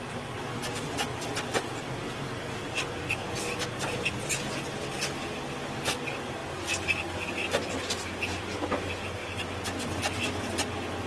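Thin binding wire being twisted by hand at the back of a stretched canvas: irregular small scratches and ticks as the wire rubs against the canvas, over a steady low hum.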